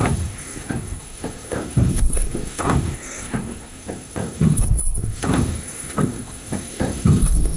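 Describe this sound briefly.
Richpeace automatic KN95 mask production line running.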